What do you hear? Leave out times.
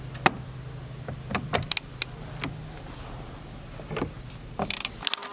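Metal clicks and clinks of a socket wrench with a 13 mm socket working the battery's securing-bracket bolt loose. The bursts of clicking are irregular, some of them in quick clusters.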